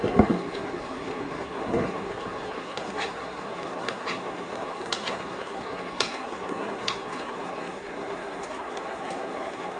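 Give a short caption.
Lid and utensils knocking and clinking against an enamelled cast-iron Dutch oven as braised ribs are lifted out, over a steady hum and the sauce simmering.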